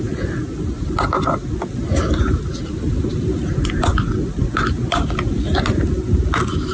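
A plastic spoon scraping and tapping against a plastic jar as hair product is scooped out, a handful of faint, scattered clicks.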